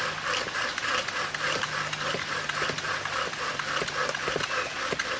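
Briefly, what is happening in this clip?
Bow drill at work: a wooden spindle grinding in a wooden fireboard with each quick back-and-forth stroke of the bow, in an even, steady rhythm.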